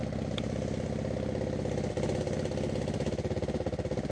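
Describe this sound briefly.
A 450cc single-cylinder four-stroke dirt bike ridden at speed, its engine running hard with the pitch rising and falling a few times as it changes speed, with a few sharp clicks along the way.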